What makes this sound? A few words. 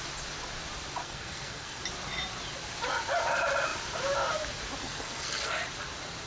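rooster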